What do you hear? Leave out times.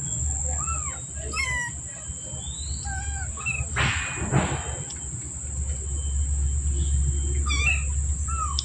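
Young kittens mewing: short, high, arched calls scattered through, over a steady high-pitched whine and a low background hum.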